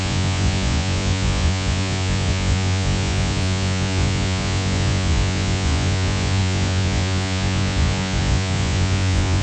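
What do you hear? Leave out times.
Waterfall plunging into its pool: a steady, loud rush of falling water.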